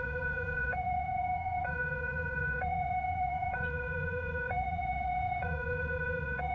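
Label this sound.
crossing alarm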